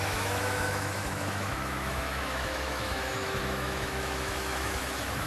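City street traffic at an intersection: cars and motor scooters driving through, a steady hum of engines.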